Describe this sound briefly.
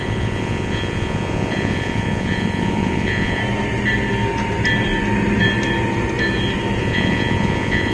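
O-scale model trains running on three-rail track.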